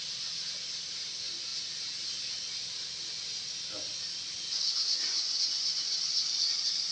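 Steady hiss from an aluminium pressure cooker on a gas ring burner, getting louder about four seconds in.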